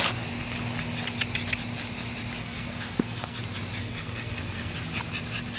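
Seven-week-old American Bully puppies moving about on dirt and grass: faint scattered scuffs and small puppy sounds, with a brief rustle at the start, over a steady low hum.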